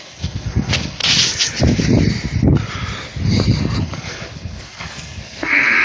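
Strong gusty wind buffeting the microphone in uneven low rumbling gusts, with leaves rustling and a few short crackles between about a half and one and a half seconds in.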